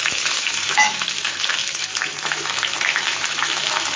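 Dried fenugreek leaves (kasuri methi) and bay leaves sizzling and crackling in hot ghee in a small steel pan as a tempering, stirred with a steel spoon. There is a sharp metallic clink about a second in.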